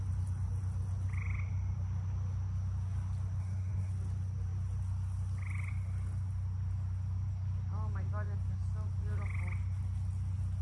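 Frogs croaking at night, a short call every two to four seconds, with a brief burst of warbling calls about seven and a half seconds in, over a steady low hum.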